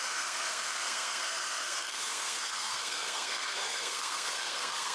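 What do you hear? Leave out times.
Hand-held hair dryer running steadily: a continuous rush of blown air with a faint steady whine, used as a heat source to soften glue.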